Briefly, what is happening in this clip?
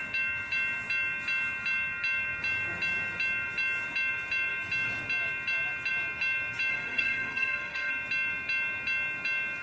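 Double-stack intermodal train's well cars rolling slowly past.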